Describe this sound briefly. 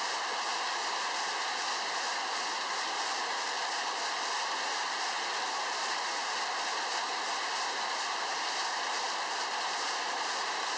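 Severe hailstorm: hailstones and rain pelting down on the ground and yard in a steady, dense rush of noise that does not let up.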